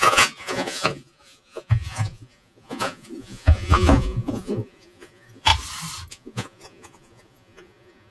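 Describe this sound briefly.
An old Stampin' Up handheld craft punch being handled and pressed through cardstock: rustling and clicks of paper and plastic.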